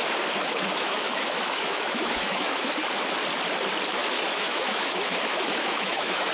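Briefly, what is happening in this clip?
A shallow river riffle rushing steadily over stones, with a few brief low rumbles.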